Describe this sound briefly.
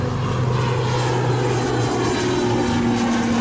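NC-212-400 twin-turboprop taking off and passing overhead.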